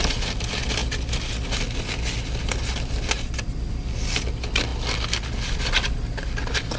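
Thin plastic airbrush stencil sheets rustling and clicking against each other as they are sorted by hand, over a steady low hum.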